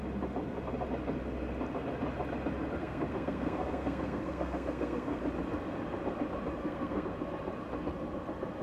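Short diesel railcar train crossing a river bridge, heard at a distance: a steady rumble of engines and wheels on the bridge, with clickety-clack from the rails.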